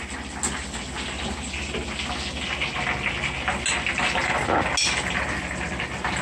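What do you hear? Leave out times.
Hot oil sizzling steadily in a frying pan as fried fish are lifted out.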